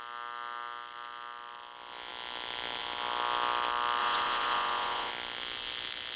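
AC TIG welding arc on 6061-T6 aluminum, a steady electric buzz with hiss, under argon shielding gas. It gets louder and hissier about one and a half seconds in.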